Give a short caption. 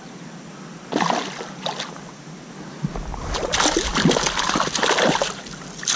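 Water splashing and sloshing as a small smallmouth bass thrashes at the surface while it is brought in and handled.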